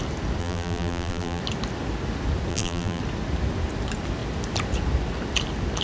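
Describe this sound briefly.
Close-up chewing of crispy fried bone-in fish, with small crunches and clicks scattered through.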